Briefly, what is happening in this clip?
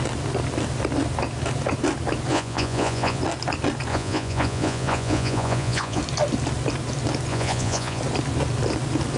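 Close-miked chewing of crispy battered fried pork (kkobaro).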